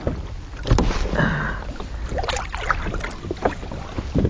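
Handling noises on a plastic kayak as a fish is worked in the hands: a few knocks and clicks, the clearest about a second in, with short rustles between.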